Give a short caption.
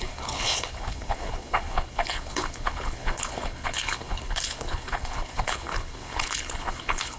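Close-up eating sounds of two people eating chicken curry and rice with their hands: chewing, biting into chicken and mixing rice by hand, a dense stream of small clicks with a few louder bites.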